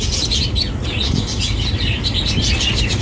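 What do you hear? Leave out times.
Small birds chirping and twittering, many quick high chirps in a steady stream.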